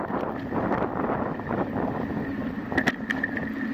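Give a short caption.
Bicycle rolling over a concrete-slab path: steady tyre rumble and rattling, with wind buffeting the microphone.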